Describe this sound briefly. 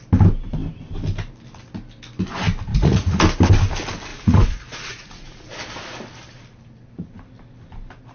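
Foil trading card pack being torn open by hand, its wrapper crinkling and rustling in two spells with light knocks of the cards being handled.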